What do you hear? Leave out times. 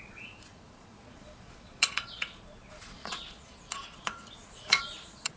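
Irregular metal clinks, knocks and scrapes as a 1974 Briggs & Stratton 3 HP engine is handled and turned over by hand.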